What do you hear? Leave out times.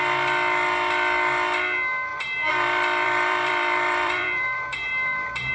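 Model-train sound decoder (Soundtraxx) on an HO-scale diesel commuter train: the horn sounds two long blasts over a steadily ringing bell.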